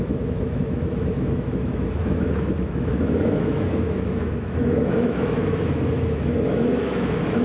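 Xhaust active sound exhaust speaker playing a simulated Mercedes G63 V8 engine sound over the running car: a steady deep rumble with a strong drone, growing louder about five seconds in.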